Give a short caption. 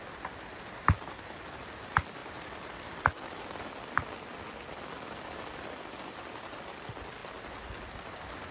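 Sharp knocks of a hatchet splitting firewood.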